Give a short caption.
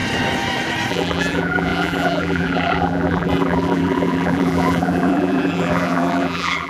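Car engines revving and tyres squealing as cars skid, over dense steady traffic noise.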